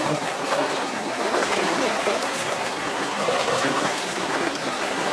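Shallow rocky river water rushing steadily, close to the microphone, with light splashing from people wading through it.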